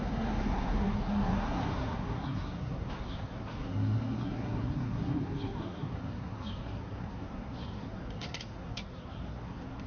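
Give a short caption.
Road traffic passing on a street: a steady background with two vehicles swelling past and fading, and a low steady hum. A few sharp clicks and taps of tools and a can being handled stand out over it.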